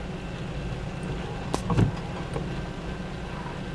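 Steady low rumble of a container freight train rolling past, heard from inside a car. A single short knock with a low thud comes about two seconds in.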